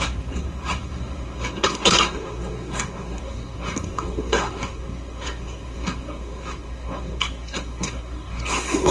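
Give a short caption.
Close-up chewing of crisp raw water spinach: a mouthful crunched with irregular wet crunches.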